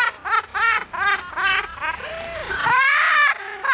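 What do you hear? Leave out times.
Young people laughing hard in quick, high-pitched bursts.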